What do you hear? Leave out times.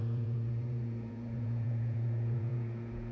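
Spear & Jackson S4037CR 40V cordless rotary lawnmower running.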